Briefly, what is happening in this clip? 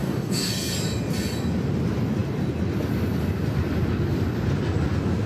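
BNSF freight train rolling past with a steady rumble of wheels on rail and clickety-clack.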